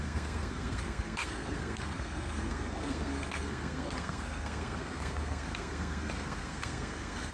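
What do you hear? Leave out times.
Outdoor walking ambience: a steady low wind rumble on the microphone, faint distant voices, and a few sharp footstep clicks on the path.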